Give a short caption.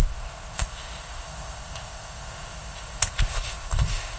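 Scattered computer keyboard and mouse clicks, a dozen or so irregular taps over a steady low hum.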